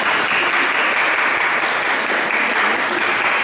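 Audience applauding: steady hand-clapping from a crowd in a large hall.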